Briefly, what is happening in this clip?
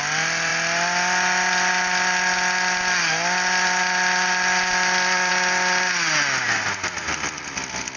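Rabbit NB2670 brush cutter's small two-stroke engine revved by hand at the carburetor throttle. A few quick rev blips.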